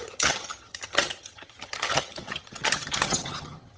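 Clear plastic bag crinkling and rustling in irregular crackles as it is opened and shaken, with the plastic miniature pieces tipped out of it onto a cutting mat.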